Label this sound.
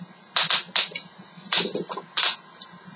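clicks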